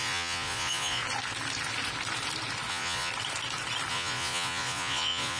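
Chicken wings frying in oil in a wok: a steady sizzle with scattered small crackles.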